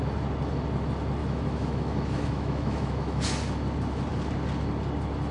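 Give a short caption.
Caterpillar C9 ACERT inline-six diesel of a Neoplan AN459 articulated transit bus, heard from the rear seats, running steadily at an even engine speed.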